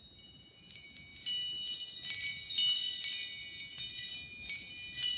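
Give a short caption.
Metal chimes ringing.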